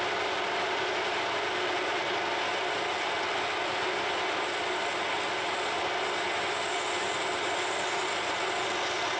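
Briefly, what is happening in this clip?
Harrison M300 geared metal lathe running at a steady speed.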